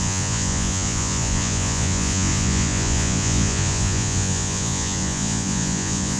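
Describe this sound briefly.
Fountain water jets splashing steadily into the pool, a constant hiss of spray.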